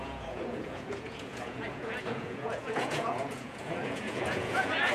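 Distant shouts and calls of footballers and onlookers out on the field, getting louder near the end, with a bird calling.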